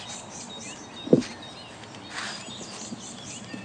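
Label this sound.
bird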